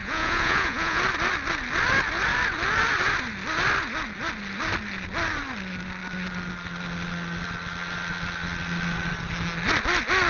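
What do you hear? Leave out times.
Team Associated RC8b nitro buggy's small glow-fuel engine revving up and down again and again as the car is driven around the track, heard close up from a camera mounted beside the engine.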